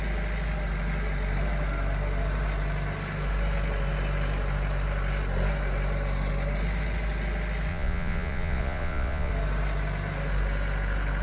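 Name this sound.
diesel engine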